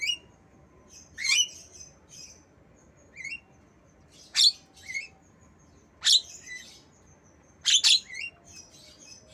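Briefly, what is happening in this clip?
Javan myna mimicking a lovebird.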